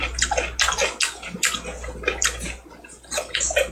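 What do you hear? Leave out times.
Close-up wet mouth sounds of eating ripe melon straight off the rind: quick sharp wet clicks of biting and chewing the juicy flesh.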